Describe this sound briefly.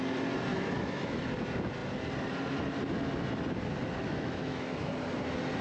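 A vehicle's engine running steadily while under way, its pitch drifting up and down a little, with wind noise rushing over the microphone.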